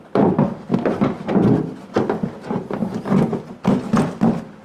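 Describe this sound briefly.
Textured black spare-tyre cover being pulled over a spare wheel and smoothed down by hand.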